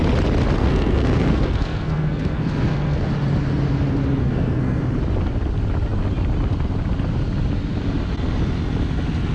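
Motorcycle engine running steadily while riding, mixed with heavy wind rush over the rider's helmet-mounted microphone.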